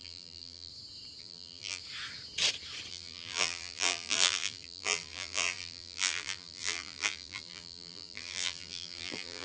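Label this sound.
leaf litter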